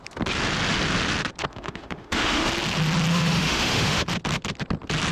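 Impact wrench hammering on rusted leaf-spring U-bolt nuts at a truck axle. It runs in two long bursts, then a string of short stop-start bursts near the end.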